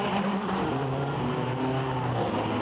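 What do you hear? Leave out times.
Engines of several BTCC touring cars running loud as the cars pass one after another, their pitch rising and falling as each goes by.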